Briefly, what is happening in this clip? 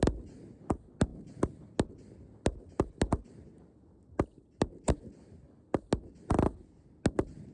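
Consumer fireworks going off in a show: a long run of sharp launch thumps and aerial bursts, often in quick succession.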